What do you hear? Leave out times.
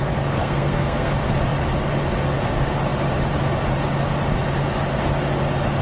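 Motorhome cruising at highway speed, heard from inside the cab: a steady low engine drone under even road and tyre noise.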